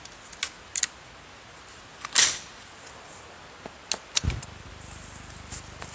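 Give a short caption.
Metallic clicks and clacks of an AR-15's action and controls being worked to clear a double feed.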